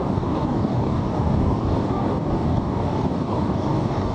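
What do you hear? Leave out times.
Westland Lysander's radial engine and propeller running steadily, heard from inside the cockpit with wind noise, as the aircraft flies low on its landing approach.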